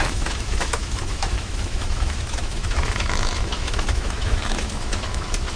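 Convertible car on fire: the flames crackle and pop in scattered sharp snaps over a steady low rumble.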